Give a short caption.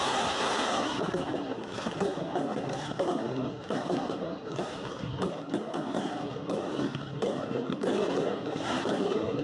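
Aerial fireworks display.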